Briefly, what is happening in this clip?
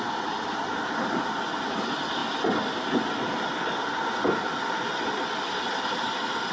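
Steady hiss of steam from GWR 2-6-2T prairie tank locomotive 4555 standing at the platform, with a few sharp clicks.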